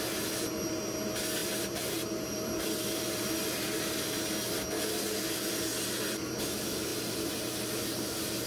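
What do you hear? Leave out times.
Sandblasting gun in a blast cabinet hissing steadily as it blasts rust off small airgun parts, with several brief breaks when the trigger is let off and a steady hum underneath.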